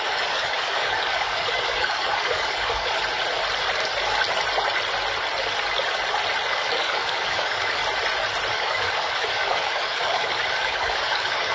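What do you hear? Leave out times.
Waterfall: falling water rushing steadily, with little deep rumble.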